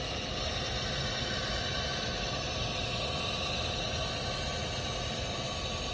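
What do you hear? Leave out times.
HO-scale Bachmann ALC-42 Charger model locomotive running on its track, its sound decoder playing a steady diesel-engine drone through the model's small speaker.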